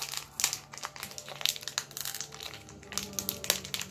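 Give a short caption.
Foil wrapper of a Pokémon Sun and Moon booster pack crinkling and crackling as it is worked open by hand, in irregular crackles that thin out later on.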